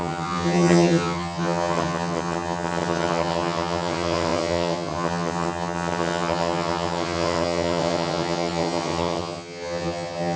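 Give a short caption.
Quadcopter drone motors and propellers humming, a steady buzz of several tones that wavers up and down in pitch.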